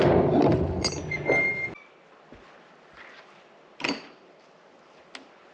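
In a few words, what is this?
camera handling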